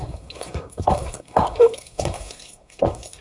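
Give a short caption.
Wooden spatula stirring and scraping a thick, sticky green-pepper miso around a stainless steel pot as it is reduced over the heat.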